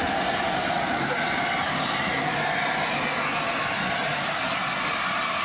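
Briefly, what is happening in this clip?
LNER A4 Pacific steam locomotive 60007 moving slowly past at close range, giving a loud, steady hiss without a clear beat.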